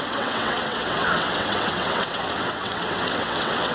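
Steady rain falling on the street and pavement, an even hiss with scattered sharper drop taps.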